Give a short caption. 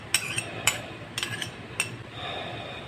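Utensil clinking and tapping against a metal bowl while seasonings are spooned onto raw pork chops.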